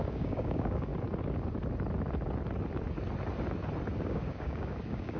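Choppy sea waves breaking and washing ashore in a steady rushing noise, with strong wind buffeting the microphone.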